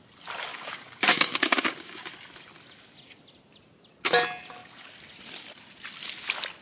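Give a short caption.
Hands rummaging through water hyacinth in a shallow pond, rustling and splashing, with sharp clatters of snails dropped into a metal bowl, one of which rings briefly.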